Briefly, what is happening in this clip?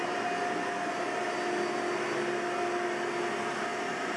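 A 1996 Hoover Sprint Elite upright vacuum cleaner running steadily while pushed back and forth over carpet: a constant rush of motor and airflow.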